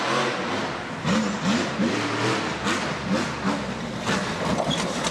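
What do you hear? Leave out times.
Rock bouncer buggy engines revving hard in repeated throttle bursts, the pitch rising and falling with each burst, with frequent sharp knocks.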